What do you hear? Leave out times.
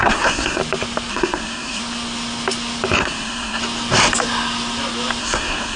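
Handling noise of a handheld camera rubbing against a woven shade-cloth fence: scattered clicks and scrapes.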